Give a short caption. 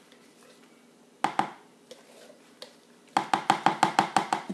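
Spatula knocking rapidly against the rim of a plastic mixing bowl of soap batter, in three bursts.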